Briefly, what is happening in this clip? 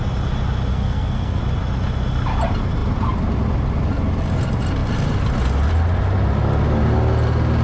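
Cessna 172 piston engine and propeller heard from inside the cockpit, rumbling at low power as the plane rolls on the runway.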